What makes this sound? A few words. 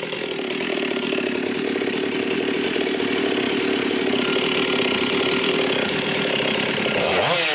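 chainsaw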